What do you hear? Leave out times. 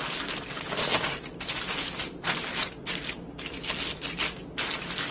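Plastic zipper-seal bag crinkling and rustling in irregular bursts as hands squeeze and knead chicken and marinade inside it, working the seasoning over the chicken.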